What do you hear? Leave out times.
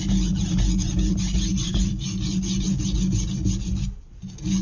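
Steel chef's knife edge being ground by hand on a coarse Norton Crystolon silicon carbide bench stone: a continuous gritty scraping of quick back-and-forth strokes.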